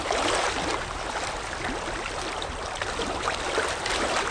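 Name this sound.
stream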